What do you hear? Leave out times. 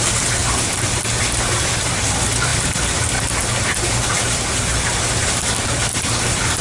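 Gray squirrel cracking and chewing sunflower seeds: short, sharp, irregular clicks, sometimes in quick clusters, over a steady hiss and low hum.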